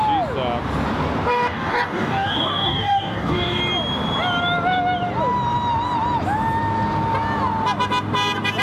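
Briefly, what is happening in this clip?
Passing cars honking their horns again and again, in short and long blasts of different pitches, over steady traffic noise. People on the corner whoop and cheer between the honks.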